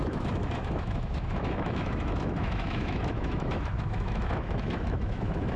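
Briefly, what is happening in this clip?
Wind buffeting the microphone, a loud, steady rumble with no breaks.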